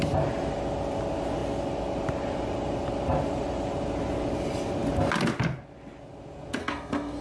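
Bosch Tassimo pod coffee machine brewing into a mug: its pump runs with a steady hum, ending a little past five seconds in with a loud burst of noise before it goes quiet. A few sharp clicks follow near the end.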